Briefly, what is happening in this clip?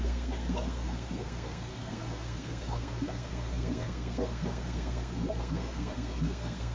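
Aquarium air stones and sponge filters bubbling, an irregular patter of small pops, over a low steady hum.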